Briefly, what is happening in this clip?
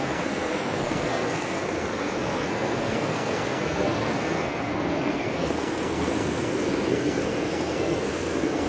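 Muddy flash-flood water rushing across a wide riverbed, a steady, unbroken rush of water.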